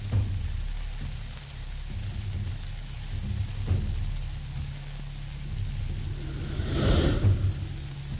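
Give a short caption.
A spice-coated fish fillet frying in oil on a hot flat pan.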